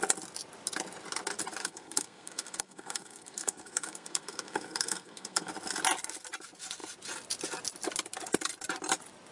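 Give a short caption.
Small metal parts clinking and knocking as a video camera is taken apart by hand: screws, a screwdriver and metal chassis pieces are handled and set down on a workbench. It comes as an irregular run of light clicks, taps and rattles.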